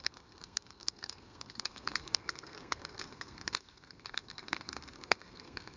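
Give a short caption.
Bonfire of dead branches and brush burning, crackling with many irregular sharp pops and snaps.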